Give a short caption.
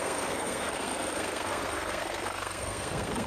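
Medical helicopter descending overhead to land.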